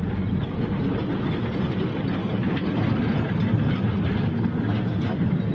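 Steel-wheeled mine ore cart rolling along narrow rails as miners push it, a steady rattling rumble of wheels on track.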